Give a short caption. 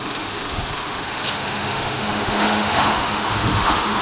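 Emerson 75048 16-inch steel-blade DC fan running steadily on AC through a bridge rectifier: a steady motor hum under the rush of air from the blades.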